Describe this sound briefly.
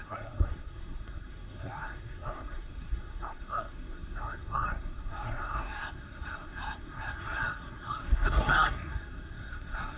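Many people shouting short, sharp calls one after another during a dragon boat race, over a steady low rumble of wind and water. A few dull thumps come through.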